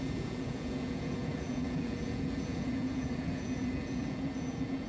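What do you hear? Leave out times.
ÖBB class 1144 electric locomotive and its CityShuttle coaches rolling past on a shunting move.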